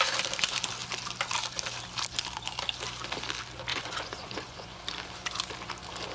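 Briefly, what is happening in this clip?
Popcorn being chewed close up.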